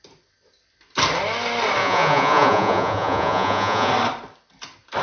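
Immersion blender blending cooked asparagus stalks into a sauce. It starts about half a second in, runs for about three seconds with its pitch wavering, stops, then starts again near the end.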